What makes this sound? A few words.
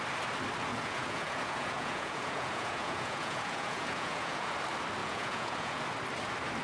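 rain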